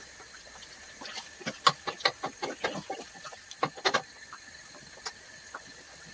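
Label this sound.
wooden spoon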